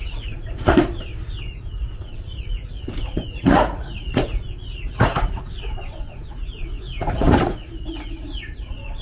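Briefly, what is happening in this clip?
Chickens calling with many quick, high chirps, broken by sharp knocks at irregular intervals.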